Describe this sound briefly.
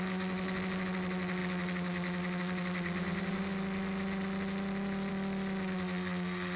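Multirotor's electric motors and propellers droning steadily, the pitch drifting up and down a little with throttle.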